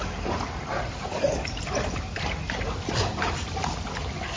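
Several dogs lapping and eating a milk breakfast of soaked soybean balls from steel bowls: a scatter of small wet laps and clicks.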